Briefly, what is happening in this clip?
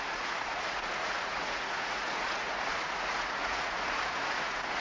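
Steady applause from an arena crowd, an even clapping noise with no pauses.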